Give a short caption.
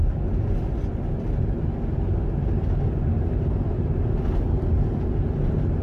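Steady low rumble of engine and tyre noise inside a moving road vehicle, with a few held engine hum tones that shift in pitch now and then.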